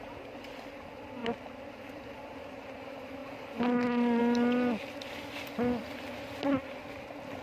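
A swarm of Asian hill honey bees (Apis cerana indica) humming steadily around a wooden hive box. Single bees fly close by with a loud, even-pitched buzz: the longest lasts about a second, from about three and a half seconds in, and two shorter ones follow near the end. There is also one sharp click about a second in.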